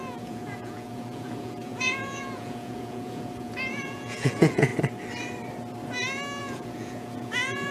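Domestic cat meowing repeatedly: about six short meows, each rising and falling in pitch. A steady faint hum runs underneath, and a brief louder, lower sound comes about four and a half seconds in.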